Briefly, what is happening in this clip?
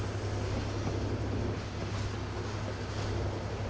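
Railroad caboose rolling along the track, heard from on board: a steady low rumble and rattle of the wheels and car body, with a few faint, brief wheel squeals here and there.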